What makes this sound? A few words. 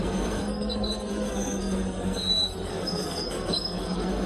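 freight train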